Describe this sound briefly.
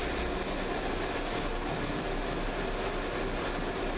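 Diesel multiple units, a London Midland Class 172 Turbostar and a Chiltern Railways Class 168, running at the platform.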